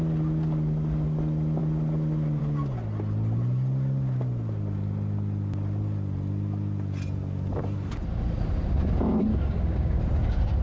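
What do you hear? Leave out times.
Off-road vehicle engine climbing a rough dirt trail, its pitch rising and falling as the throttle is worked.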